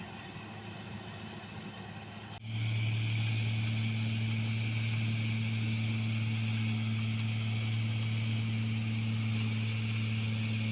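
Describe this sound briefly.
New Holland rice combine harvesters running while harvesting: a steady diesel engine hum with the threshing machinery.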